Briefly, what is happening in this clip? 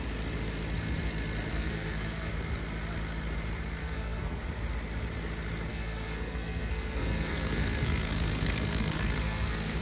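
A tractor-driven threshing machine (Bhag Singh & Sons Super Power 36x40x12 thresher) running while it threshes, with the tractor engine under load.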